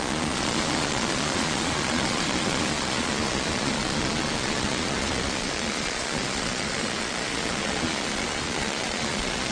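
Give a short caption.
A waterfall and the stream below it cascading over rocky boulders, giving a steady rush of water.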